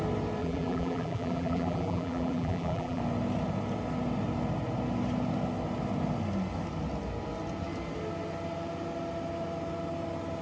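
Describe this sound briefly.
Diesel engine and hydraulics of a JCB telescopic wheel loader working a silage clamp with a grab: a steady engine drone with a held whine on top.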